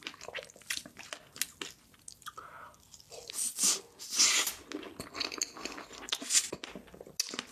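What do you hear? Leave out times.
A person chewing mouthfuls of soft cream cake, with a continuous run of short clicks and mouth noises.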